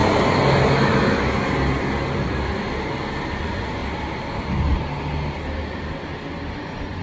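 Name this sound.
train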